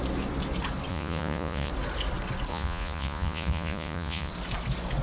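Water trickling and dripping, with many small irregular drips over a steady low rumble.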